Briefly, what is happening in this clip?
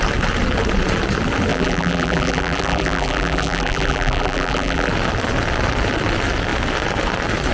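Light rain falling, a steady, even hiss.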